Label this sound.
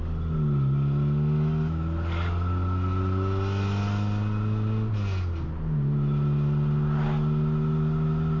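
car exhaust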